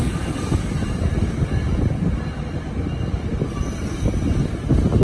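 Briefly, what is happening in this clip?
A SEPTA push-pull passenger train led by an ACS-64 electric locomotive passing at speed.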